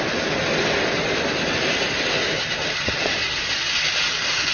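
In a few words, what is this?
train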